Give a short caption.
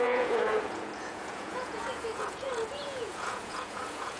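Miniature dachshund puppies vocalising while they play-fight.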